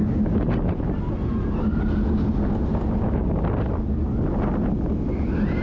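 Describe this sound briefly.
Steel roller coaster train running at speed through its track: loud, steady wind buffeting the front-row microphone over the rumble and hum of the wheels on the rails. A few brief high-pitched glides come and go above the noise.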